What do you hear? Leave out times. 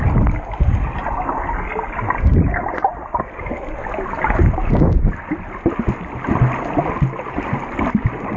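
Muffled water sloshing and bubbling, heard underwater, with irregular surges from swimmers kicking and the camera moving through the water.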